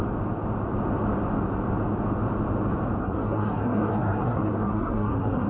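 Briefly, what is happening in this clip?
Steady road and engine noise inside a Toyota Tacoma pickup's cabin while driving, recorded by a dashcam.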